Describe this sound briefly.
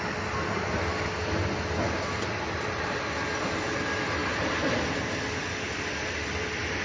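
Train running.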